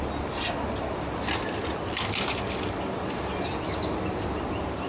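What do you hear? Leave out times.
Koala's claws scratching and clicking on tree bark as it climbs: a few short, sharp scratches.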